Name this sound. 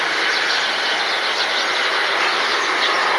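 urban ambience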